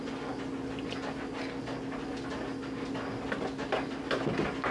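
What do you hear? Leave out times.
Sharp metal knocks from a screwdriver used as a chisel, wedged between the cast-iron turbine housing and the center section of a Garrett turbocharger to break the stuck housing loose. A few scattered knocks come first.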